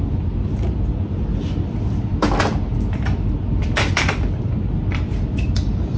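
A hairbrush swept through a mannequin head's long hair as it is brushed up and gathered by hand: a few brief scrapes and rustles, the loudest about two and a half and four seconds in, over a steady low hum.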